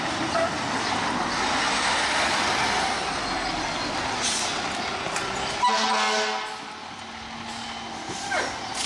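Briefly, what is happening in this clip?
Fire engine responding.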